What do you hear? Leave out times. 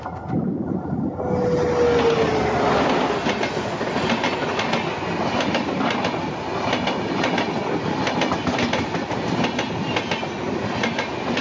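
WDP4D diesel locomotive passing close.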